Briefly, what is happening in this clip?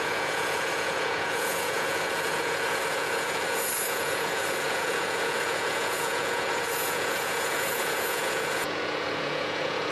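Metal lathe running steadily while a high-speed steel grooving bit cuts an O-ring groove into a spinning acrylic blank, a steady machine hum with a faint high hiss from the cut.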